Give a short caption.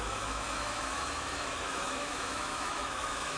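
A handheld electric paint spray gun running steadily, its motor whining and its nozzle hissing as it sprays paint onto a car wheel. The whine wavers slightly in pitch throughout.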